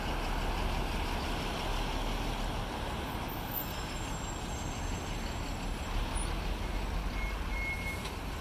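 Steady city street noise: an even rumble of road traffic.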